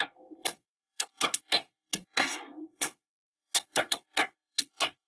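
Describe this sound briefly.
Small magnetic metal balls clicking sharply against each other as strips and wall sections of balls are pressed into place, in irregular single clicks and quick clusters, with short soft rattles between them.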